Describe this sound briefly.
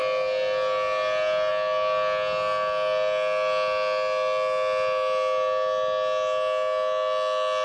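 Federal Signal Thunderbolt 1000AT outdoor warning siren sounding its steady Alert signal: a held, unwavering two-note chord from the rotating horn.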